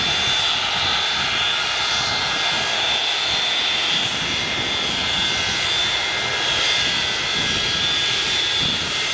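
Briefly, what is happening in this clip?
Boeing 737-200's Pratt & Whitney JT8D turbofan engines running at taxi power as the jet taxis, a steady high whine over a constant rush of engine noise.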